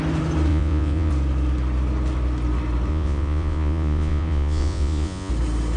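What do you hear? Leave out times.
1975 Jeep CJ5's engine running steadily as it drives slowly along a gravel trail.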